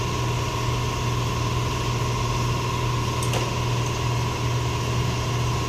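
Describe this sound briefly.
A steady, unbroken machine drone, with a low hum and a thin steady tone above it, and a few faint clicks.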